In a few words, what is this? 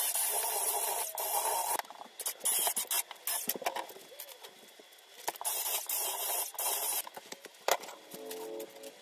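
cordless drill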